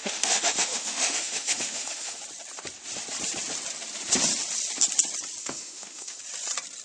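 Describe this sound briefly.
A hand rummaging through loose styrofoam packing peanuts in a cardboard box.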